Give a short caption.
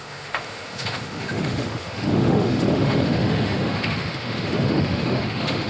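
JCB 3DX backhoe loader's diesel engine running.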